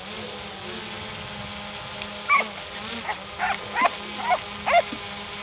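A dog barking, about five sharp barks in quick succession starting nearly two and a half seconds in, over the steady buzz of a small drone's propellers.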